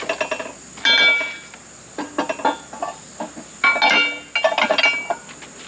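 Metal mower wheel rim clinking and ringing against the steel post of a manual tire changer as it is set down and seated. Several metallic strikes, the loudest about half a second in and again about three and a half seconds in, with smaller rattles between.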